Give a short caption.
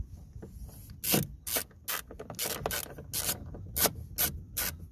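Small socket ratchet clicking as it is swung back and forth to drive a door-casing screw home.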